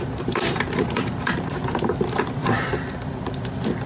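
Irregular clicks and ticks of fingers handling a doll box's clear plastic window and cardboard tabs, with one sharper click a little under half a second in and a brief rustle of plastic about two and a half seconds in.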